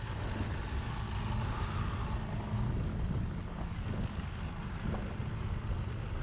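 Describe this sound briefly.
Small outboard motor running steadily, driving the skiff along to chase a hooked fish.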